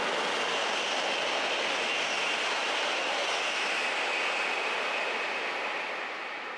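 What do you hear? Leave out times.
E4 series double-decker Shinkansen passing through the station at high speed without stopping.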